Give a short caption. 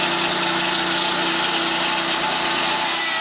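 Small petrol engine of a swing blade sawmill running steadily and driving the circular saw blade.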